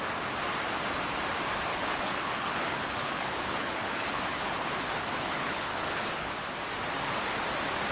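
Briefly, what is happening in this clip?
Very heavy rain pouring steadily onto banana plants and the trees around them, an even, dense hiss of water striking broad leaves.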